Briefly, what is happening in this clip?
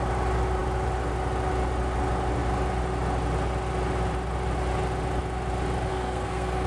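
Fire truck engines idling steadily: a constant drone and low rumble with a steady hum on top.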